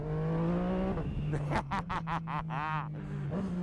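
Yamaha MT motorcycle engine revving hard under acceleration, its pitch climbing, dropping at a gear change about a second in, then pulling again. The exhaust crackles and pops in quick sharp bangs, which the rider calls 'pipocão'.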